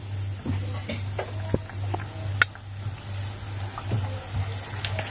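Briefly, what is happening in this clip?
A puri deep-frying in hot oil in a kadai: the oil bubbles and crackles while a slotted metal spoon scrapes and taps against the pan.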